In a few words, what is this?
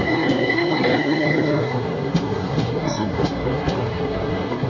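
train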